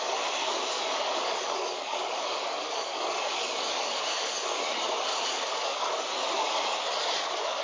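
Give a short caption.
Container freight train passing close by behind an electric locomotive.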